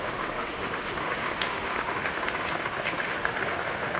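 A pot of kimchi stew at a rolling boil, with many small bubbles popping in a steady crackle.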